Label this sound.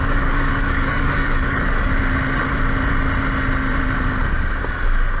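motorcycle engine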